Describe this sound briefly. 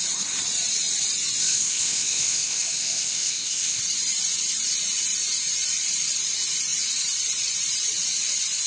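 Steady, loud hiss of air venting from a train coach's alarm-chain emergency brake valve, the brake pipe emptying after the chain was pulled.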